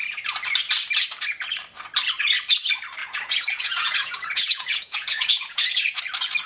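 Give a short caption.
Pet budgerigars chattering and warbling without pause, a dense run of quick chirps, clicks and squawks.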